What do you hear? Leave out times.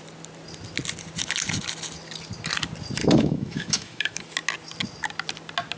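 Powdered creamer poured from a packet into a glass of instant coffee.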